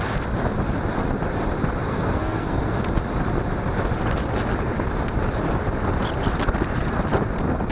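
Wind noise on the microphone of a camera riding on a moving WSK motorcycle, over the steady running of its single-cylinder two-stroke engine.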